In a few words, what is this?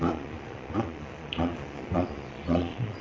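scissors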